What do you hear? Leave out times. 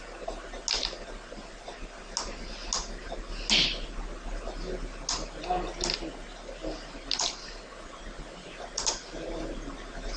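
Computer mouse buttons clicking.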